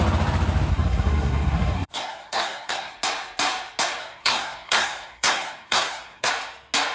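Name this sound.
hammer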